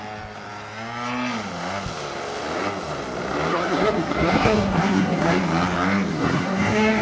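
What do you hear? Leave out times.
O.S. 33 cc single-cylinder two-stroke gasoline engine with an MTW canister muffler, driving the propeller of a large aerobatic model airplane in flight. It holds a steady note, eases off.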